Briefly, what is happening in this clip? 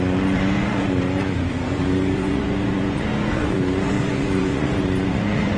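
Can-Am off-road vehicle engines running at close range, the engine note stepping up and down repeatedly as the throttle is worked.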